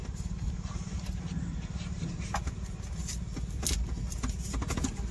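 Plastic wiring-harness connectors clicking and rattling a few times as they are handled by hand, over a steady low mechanical rumble.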